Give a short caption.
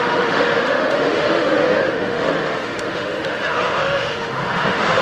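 Several motocross bikes racing, their engines revving up and down in pitch as they pass.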